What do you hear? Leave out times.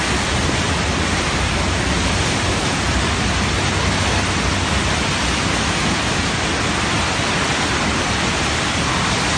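Steady, loud rushing noise of floodwater pouring down a concrete highway channel, mixed with rain and cars passing on the wet road.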